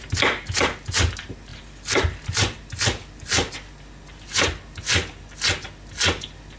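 Kitchen knife chopping Japanese long green onion (negi) on a cutting board. The single sharp strokes come about two a second, with a pause of about a second near the middle.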